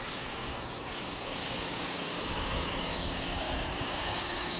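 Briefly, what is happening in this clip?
Yard Force compact pressure washer's jet spraying.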